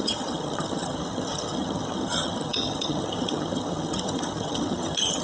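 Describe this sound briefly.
Metal fork clinking against a ceramic plate while lifting and twirling noodles: a few sharp clicks.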